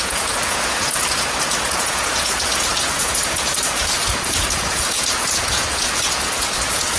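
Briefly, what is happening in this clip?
Steady rain falling, an even hiss with sharp taps of individual drops landing close by.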